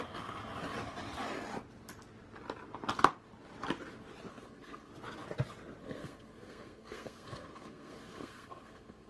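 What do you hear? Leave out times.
A small retractable utility knife slitting the packing tape on a cardboard shipping box in several scraping strokes.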